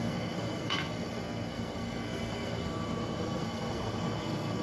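A steady low hum and hiss throughout, with a single sharp knock about a second in as the inverted plate and glass bowl of flan are set down on the stone countertop.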